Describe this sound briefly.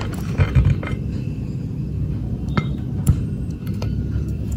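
A few faint, scattered clinks and clicks of stainless steel kitchen tongs lifting a croffle and setting it down on a serving plate.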